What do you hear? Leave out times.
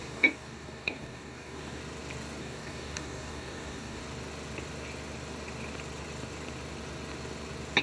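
Spoons clinking against china soup plates, three short clinks.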